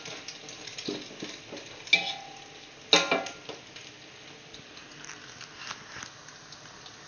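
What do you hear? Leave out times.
Egg frying in oil in a metal wok, a steady sizzle. A metal spatula scrapes and knocks against the wok now and then.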